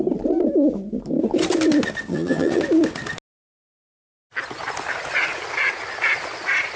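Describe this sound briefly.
A string of separate bird-call recordings cut together: chirping over a steady hiss.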